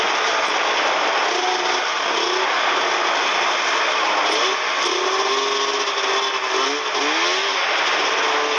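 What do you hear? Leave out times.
Snowmobile engine running under way, its pitch rising and falling again and again as the throttle is opened and eased, over a steady rushing noise.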